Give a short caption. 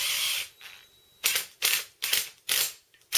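Cordless drill-driver driving two bolts into a steel ballscrew nut holder.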